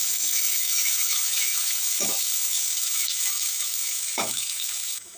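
Sliced onions sizzling as they fry in hot mustard oil in a kadai, with three short strokes of the spatula stirring them. The sizzling cuts off suddenly shortly before the end.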